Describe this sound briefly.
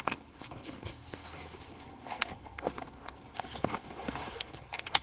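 Hands handling a car's wiring harness and cable terminals, with rustling and scattered sharp clicks as a ground cable is fitted onto the ground point.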